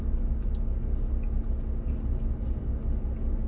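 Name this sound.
vehicle engine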